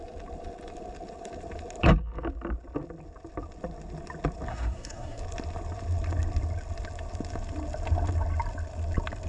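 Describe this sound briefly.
Muffled underwater noise picked up through a camera housing.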